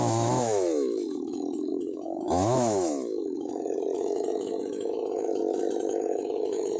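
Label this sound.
chainsaw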